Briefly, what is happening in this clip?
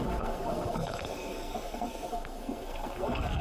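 Scuba diver breathing underwater through a regulator.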